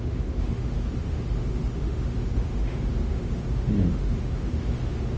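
Steady room noise: an even hiss with a low hum underneath. About four seconds in there is a brief, low vocal sound from one of the men.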